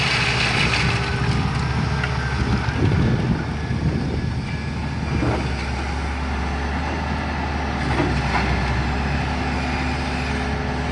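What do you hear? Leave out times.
Caterpillar 375L hydraulic excavator working rock: its diesel engine runs steadily under load, with the bucket scraping and rock rumbling.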